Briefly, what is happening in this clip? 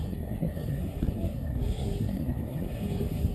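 Steady wind rush and low rumble from riding a bicycle along a paved path.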